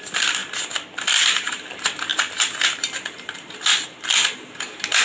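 Plastic Pyraminx puzzle being twisted by hand, its pieces clicking and clacking at irregular intervals as the layers are turned to scramble it. The sharpest clacks come near the end.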